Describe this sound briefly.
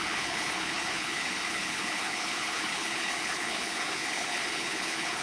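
Band sawmill running steadily, its blade cutting lengthwise through a softwood log, with a high steady whine over the machine noise and a few faint knocks.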